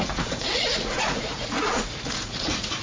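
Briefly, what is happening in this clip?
A backpack being handled: its zipper pulled and the fabric rustling in a few short spells, with some light knocks.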